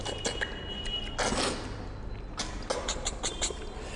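Cooked snails being sucked and slurped out of their shells, with a scatter of sharp clicks and smacks and a couple of longer slurps around the middle.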